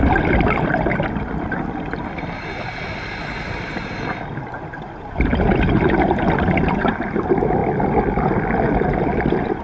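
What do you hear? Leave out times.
Scuba diver breathing through a regulator, about four breaths.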